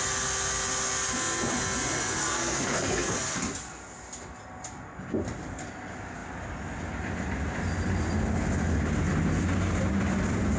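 Interior of a Ganz Ipari Csuklós articulated tram standing at a stop with a steady hum of several tones, then a few clicks and a sharp knock about halfway through. The tram then pulls away, and its motor and wheel rumble grows steadily louder as it gathers speed.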